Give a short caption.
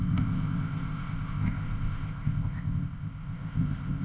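Under way on a racing sailboat: a steady rush of wind on the microphone and water along the hull, with irregular clicks and rattles from lines and deck gear while the sails are worked.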